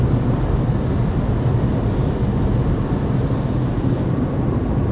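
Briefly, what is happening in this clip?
Steady low rumble of a moving vehicle's road noise, heard from inside the vehicle.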